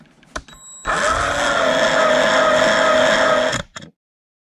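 Electric drill boring out the old wooden handle stuck in the eye of a sledgehammer head. It spins up about half a second in, runs steadily under load with a clear motor whine for about three seconds, then stops abruptly.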